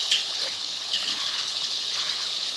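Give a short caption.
Chicken livers and gizzards sizzling in hot oil with fried onions and tomatoes: a steady hiss.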